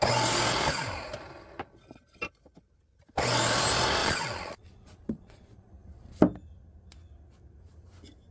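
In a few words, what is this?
power saw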